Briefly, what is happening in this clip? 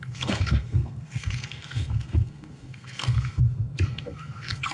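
Water splashing irregularly beside a kayak as a hooked salmon thrashes near the surface during the fight, with scattered knocks.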